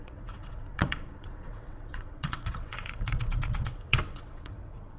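Computer keyboard being typed on: irregular key clicks, with one sharper, louder click about four seconds in.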